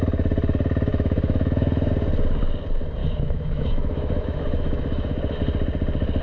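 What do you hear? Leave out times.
Dirt bike engine running steadily while riding a dirt trail.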